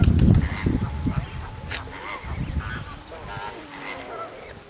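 Waterfowl giving short, wavering, goose-like honking calls, several times, over an irregular low rumble that is loudest in the first second and a half.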